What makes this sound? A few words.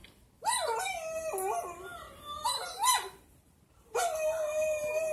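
dog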